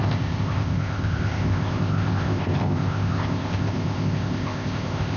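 Engine of an Autopia ride car running steadily as the car drives along the track, a constant low drone heard close up from the car's hood.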